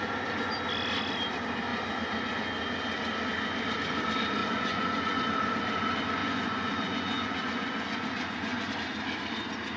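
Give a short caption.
Train passing close by.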